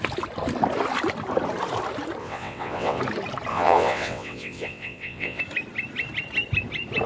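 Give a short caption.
Feet wading and splashing through shallow floodwater.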